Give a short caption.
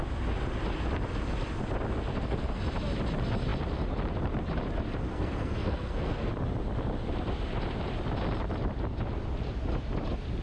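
Strong wind buffeting the microphone on the open deck of a moving tour boat: a loud, steady rumble with the rush of the boat through the water beneath it.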